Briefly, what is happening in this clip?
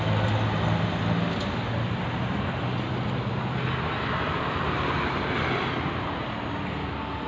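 Road traffic: a motor vehicle's engine running with a steady low hum.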